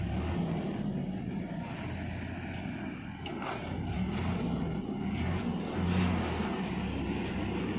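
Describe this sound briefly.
Diesel engines of heavy lorries running at low revs as they turn through a tight hairpin bend, the engine note shifting up and down.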